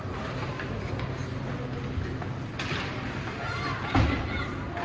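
Ice hockey rink game noise: a sharp scraping burst a little under three seconds in, then a heavy thud against the boards about four seconds in, with faint voices in the background.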